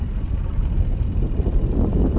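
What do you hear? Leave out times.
Boat's outboard motor running at trolling speed, a steady low rumble, mixed with wind on the microphone.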